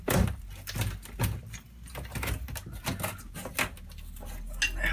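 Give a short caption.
An old wall panel being prised away by hand from a timber beam: a run of clicks, cracks and scraping, with a few sharper knocks.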